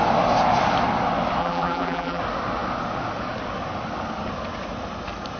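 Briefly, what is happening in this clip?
A car passing on the road.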